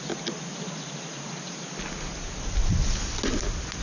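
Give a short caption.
Low rumbling handling noise.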